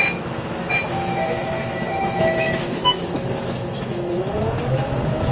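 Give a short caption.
City bus engine running at a stop.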